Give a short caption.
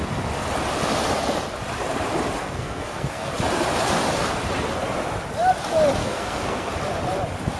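Wind buffeting the microphone over small waves washing in the shallows.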